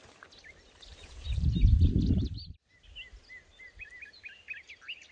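Several birds singing and chirping with quick repeated notes and short falling calls. About one and a half seconds in, a loud low rumble lasts about a second and then cuts off abruptly.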